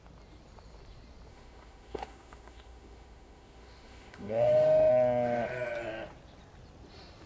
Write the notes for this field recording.
Moutons au jardin François, Zoom H6 et micros Neumann